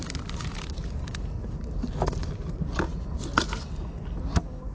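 Handling noises from a plastic bag and a plastic cooler box: a few sharp clicks and knocks as the bag is moved and the lid is handled, the loudest one near the end, over a steady low rumble.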